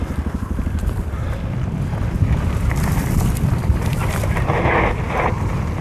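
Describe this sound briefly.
Trek Fuel EX 9.8 27.5 Plus mountain bike rolling down dry dirt singletrack: a low rumble of the oversized tyres and wind on the microphone, growing louder as speed builds.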